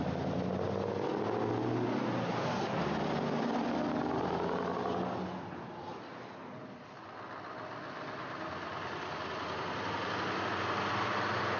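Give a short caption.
Trucks driving past one after another.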